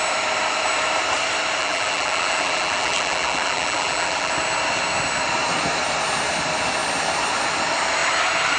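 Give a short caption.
Tineco Floor ONE S5 cordless wet-dry floor cleaner running steadily, a motor whine with the brush roller head going over a hard floor, taking up a wet spill and dry crumbs.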